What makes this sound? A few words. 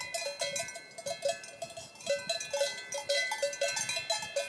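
cowbell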